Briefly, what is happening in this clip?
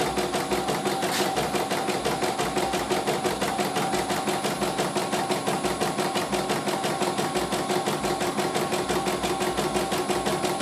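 CNY E900 computerized embroidery machine stitching out a design: a rapid, even needle clatter over the steady hum of its motor.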